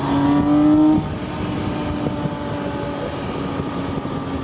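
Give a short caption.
Campagna T-Rex three-wheeler's engine heard from its open cockpit: pulling with rising pitch.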